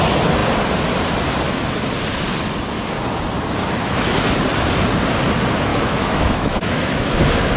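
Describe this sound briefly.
Ocean surf washing and breaking on a sandy beach, with wind buffeting the microphone.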